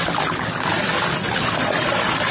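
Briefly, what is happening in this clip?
Wet, grainy sand chunks crushed and crumbled by hand into a tub of water: crunching mixed with splashing and trickling as the crumbs pour in, in uneven bursts.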